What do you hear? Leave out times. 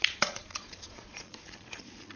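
Close-up chewing of a crunchy crumb-coated sushi roll.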